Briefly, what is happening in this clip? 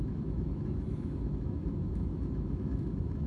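Airliner cabin noise in flight: a loud, steady, deep rumble of engines and rushing air, with a faint even hum over it.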